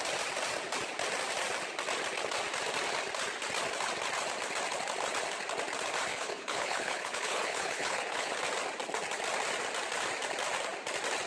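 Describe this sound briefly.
A long string of Chinese firecrackers (鞭炮) going off in a dense, rapid, unbroken rattle of bangs.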